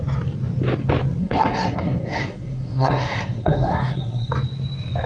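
Kitchen knife knocking and scraping on a wooden cutting board while potatoes are cut into fry strips: a few sharp knocks, the loudest about one and a half seconds in, with rasping strokes between them over a low steady hum.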